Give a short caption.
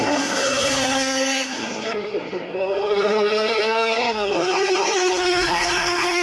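Vintage Formula 1 single-seater engines revving high and accelerating past on the track.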